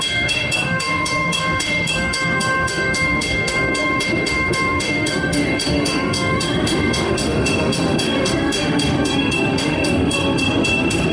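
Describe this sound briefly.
Western Cullen Hayes mechanical level-crossing bell ringing with rapid, even strokes over the rumble of a passing Xplorer diesel railcar train.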